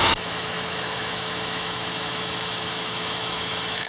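A 3D printer running with a steady whirr that cuts off abruptly about a third of a second in, leaving a faint steady electrical hum. Near the end come a few light clicks as a small printed part is handled on the print bed.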